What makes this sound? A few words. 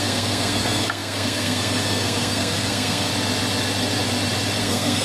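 table saw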